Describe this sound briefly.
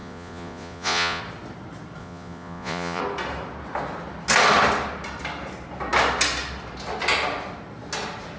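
Metal gondola shelf knocking and scraping against its angled steel brackets and pegboard back panel as it is lowered into place.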